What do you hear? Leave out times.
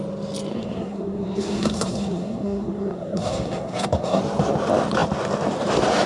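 Cardboard box flaps and a foam packing sheet being handled as the box is opened: faint rustling and scraping with a few light knocks.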